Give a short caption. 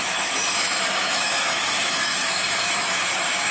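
Band sawmill running, its blade cutting through a teak board.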